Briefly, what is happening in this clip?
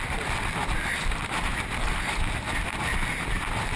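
Footfalls of a runner thudding through a chest-mounted camera in a rhythmic jostle, with a few sharp clicks and some rubbing noise.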